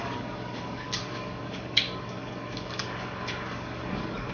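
Metal spoon clicking lightly against a small bowl as someone eats from it: about half a dozen short, irregularly spaced clicks over a steady low hum.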